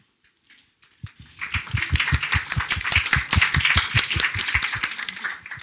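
Audience applauding with many overlapping hand claps, starting about a second in and dying away just before the end.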